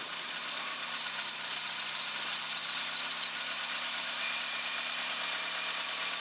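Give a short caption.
A Toyota Camry's 2.2-litre four-cylinder engine (5S-FE) starting with its oil filler cap off.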